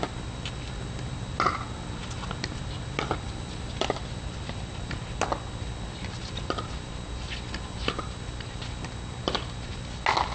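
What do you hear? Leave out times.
Pickleball play.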